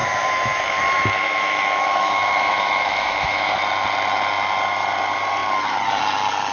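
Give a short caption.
Hot-air brush hair dryer running at full speed, a steady high whine over a rush of air, while its heating element overheats and glows.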